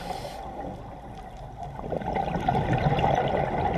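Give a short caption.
Scuba diver's regulator breathing underwater.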